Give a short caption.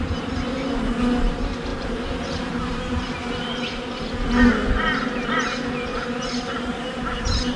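Honey bees buzzing at the entrance of a box hive, a steady low hum.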